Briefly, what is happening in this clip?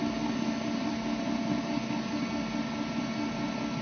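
Stand mixer running at high speed, its balloon whisk whipping egg whites into Italian meringue as hot sugar syrup goes in. It makes a steady motor whir.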